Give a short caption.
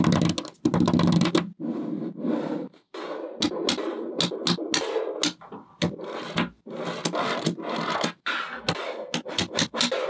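Small magnetic balls clicking and snapping together as sheets of them are joined and pressed into a block, with short rattling runs as rows settle into place.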